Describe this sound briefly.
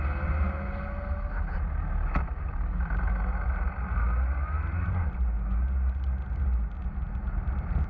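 Motorcycle engine running on the move, under a heavy low rumble of wind on the microphone.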